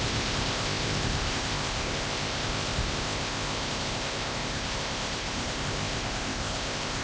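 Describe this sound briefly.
Waterfall: a steady, loud rush of heavy water falling onto rock and into a swollen river.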